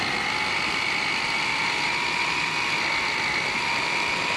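Moulinex Multi Moulinette electric mini chopper running steadily with a high motor whine, blades puréeing roasted red peppers and garlic-and-herb cheese; the whine creeps slightly up in pitch.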